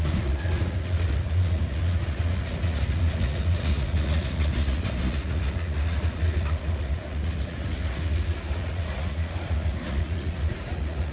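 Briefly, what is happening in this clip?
BNSF coal train's cars rolling past in a steady low rumble, with the wheels clicking over rail joints.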